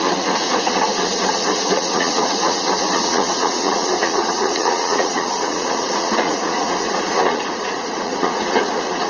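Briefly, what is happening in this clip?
Small saddle-tank steam locomotive working a train past, its exhaust beats rhythmic and growing louder as it approaches.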